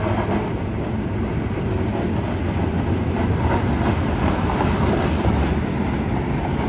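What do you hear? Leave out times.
Heritage streetcar rolling toward the camera and passing close.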